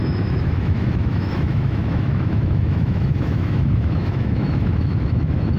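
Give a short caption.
Steady rumble of a moving road vehicle, engine and tyre noise, with wind buffeting the microphone.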